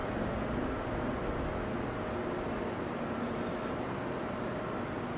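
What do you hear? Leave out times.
Bangkok Skytrain train pulling into an elevated station, with a steady running noise of its motors and wheels that eases a little as it slows to a stop.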